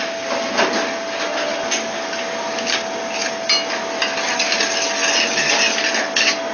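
Spoons clinking against a stainless steel bowl, then a metal spoon stirring a watery tamarind and spice mix in it, with a few sharp clinks along the way.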